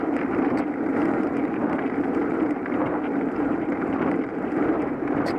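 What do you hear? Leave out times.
Steady wind rush and tyre-on-road noise picked up by a bicycle-mounted GoPro while riding, with many small clicks and rattles.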